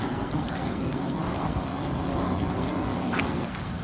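A group of cats chewing and lapping raw minced chicken: steady wet smacking and chomping with a few small clicks.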